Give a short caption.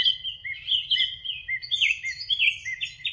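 Songbirds singing in open country.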